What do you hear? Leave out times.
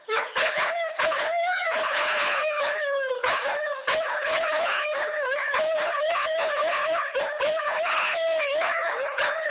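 Two husky-type dogs howling together in long, wavering calls with short breaks.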